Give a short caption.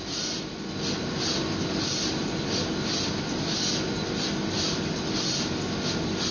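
Samsung SMT pick-and-place machine running, with a steady hum and rapid irregular clicking as it works. Three loud hissing bursts come through.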